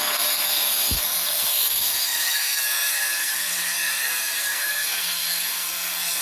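Angle grinder with its disc pressed against rusty sheet steel, throwing sparks: a steady, harsh grinding that cuts off abruptly near the end.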